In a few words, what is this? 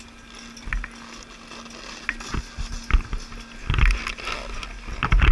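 snowboard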